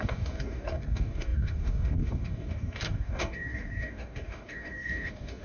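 Footsteps and camera-handling rumble, with two sharp clicks a little past halfway. From about two-thirds in, a faint high beep repeats about once a second. No starter cranking is heard: the Corolla's starter does not engage.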